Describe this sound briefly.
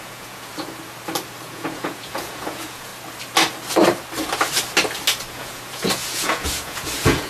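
Handling noise from a mini hi-fi main unit being turned round and moved on packing sheet: scattered light clicks and taps.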